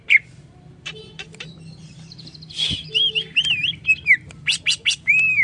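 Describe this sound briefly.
Cucak ijo (leafbird) singing.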